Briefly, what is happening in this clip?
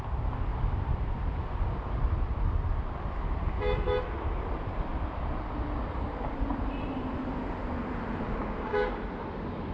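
Steady road and engine rumble of a car driving through city streets, with several brief car-horn toots spread through it.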